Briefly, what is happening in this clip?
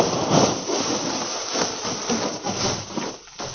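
Irregular rustling and scuffing of woven plastic sacks and dry twigs being shifted around, a run of short, uneven scrapes with no steady rhythm.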